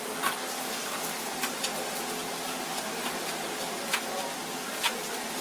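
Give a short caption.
Paper towel rubbing and patting a whole fish dry on a wire rack, with a few sharp clicks, over a steady machine hum.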